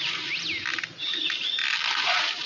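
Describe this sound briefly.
Corn plants rustling and snapping as ears of corn are picked by hand, with birds chirping repeatedly in the background.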